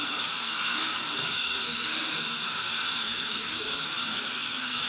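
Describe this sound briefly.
Dental suction tip hissing as it draws air and water from the mouth.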